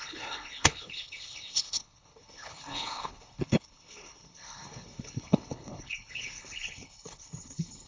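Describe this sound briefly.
Insects chirring steadily in the background, with rustling leaves and a few sharp clicks as eggplants are snipped from the plants with scissors.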